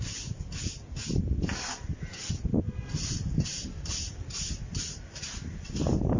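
Stiff bristle brush scrubbing the concrete inner wall of a cement water tank, scraping off caked silt in quick back-and-forth strokes, about three a second, over a low rumble.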